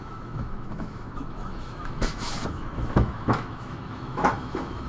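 Boxes of trading cards being handled and shifted on a table: a short scrape about two seconds in, then a few sharp knocks and clicks.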